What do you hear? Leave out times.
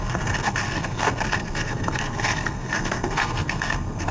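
Plastic blister pack of a Hot Wheels car crinkling and cracking as it is pried and torn open by hand.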